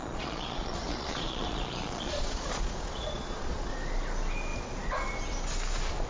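Outdoor background with scattered short bird chirps, and a few light clicks and knocks as metal skewers of grilled meat are lifted from the grill.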